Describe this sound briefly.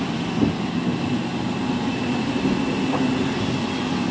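Large wheel band saw running and ripping a poplar log lengthwise: a steady hum and hiss, with a few brief knocks.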